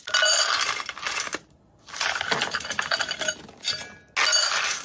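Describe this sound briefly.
Metal scoop pouring and stirring a large plastic tub of dry rodent food mix, the hard pellets, grains and seeds rattling and clinking.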